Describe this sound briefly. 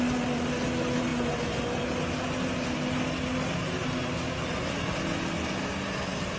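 Self-propelled forage harvester running steadily as it cuts and chops standing corn.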